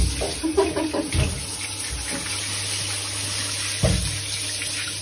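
Shower water running steadily and splashing onto a shower tray, with a few low thumps near the start, about one and a half seconds in, and about four seconds in.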